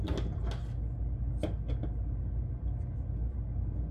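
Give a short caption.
Light clicks and knocks of a small articulated plastic puzzle model being handled and set on a tabletop.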